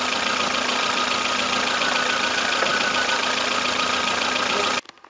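Car engine idling steadily with a loud, even running noise, cutting off abruptly about five seconds in to a much quieter stretch.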